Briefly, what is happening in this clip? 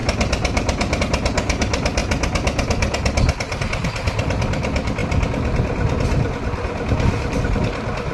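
Engine of a lift-type concrete mixer running with a steady pulsing beat.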